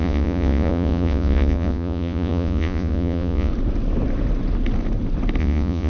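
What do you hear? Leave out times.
Mountain bike rolling fast over a gravel track: steady wind rush on the camera microphone over the crunch of tyres on loose stones, with frequent small clicks and knocks from the gravel and the bike.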